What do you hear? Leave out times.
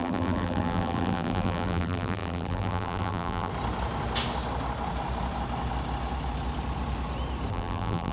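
Orion V transit bus engine running as the bus moves through the intersection, with a steady drone.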